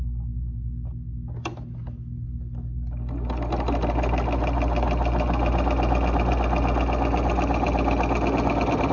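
Electric sewing machine starting about three and a half seconds in and running at a steady speed, rapidly stitching a quarter-inch seam through pinned quilt fabric. Before it starts there is only a low hum and a single click.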